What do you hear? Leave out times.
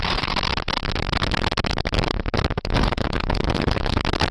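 A motorcycle ridden at speed: loud, steady wind rush over the onboard camera's microphone mixed with engine and road noise.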